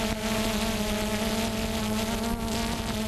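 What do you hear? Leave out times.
DJI Phantom quadcopter's motors and propellers in a steady buzzing hum, picked up by the camera on the drone itself.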